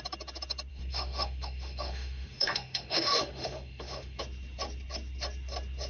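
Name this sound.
nut on thread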